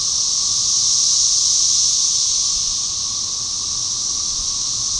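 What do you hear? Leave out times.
A chorus of 13-year periodical cicadas (Magicicada tredecassini) calling in synchrony.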